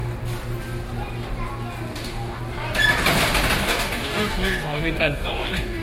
Zhentai St., Luodong Township - walking in the Street
walking in the Street, walking in the Night Market, Traffic Sound
Yilan County, Taiwan, 27 July 2014